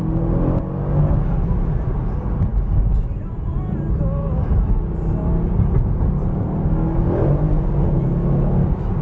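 Mercedes CLS 63 AMG's V8 engine heard from inside the cabin while driving at low speed: a deep, steady drone mixed with road noise.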